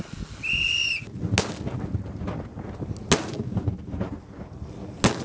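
A single short whistle blast, then three sharp cracks a little under two seconds apart: small explosive charges going off on wooden posts in a blasting drill.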